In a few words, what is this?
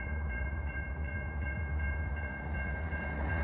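train horn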